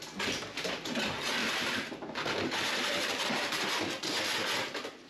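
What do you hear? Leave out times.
Hand scraper chipping and scraping loose, water-damaged plaster off a ceiling: rapid scratchy strokes and knocks as the flaking plaster breaks away.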